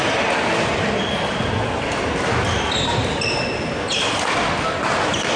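Athletic shoes squeaking in short chirps on a hardwood gym floor, with a few sharp knocks in the second half, over the echoing background noise of a large gym.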